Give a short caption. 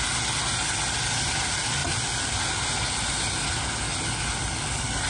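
Cooked chopped collard greens sizzling in hot olive oil with sautéed garlic as they are stirred with a silicone spatula: a steady hiss that eases slowly, with a few light knocks.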